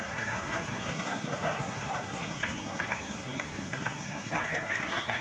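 Outdoor voices of several people talking over a steady low rumble, with a few short clicks; the talking grows clearer near the end.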